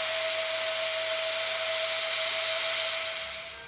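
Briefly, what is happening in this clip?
Handheld angle grinder running against a steel truck axle shaft turning in a lathe: a loud, steady grinding hiss over one steady motor whine.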